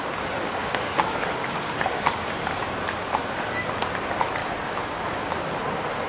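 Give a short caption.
Horse's hooves clopping on cobblestones as a horse-drawn carriage passes.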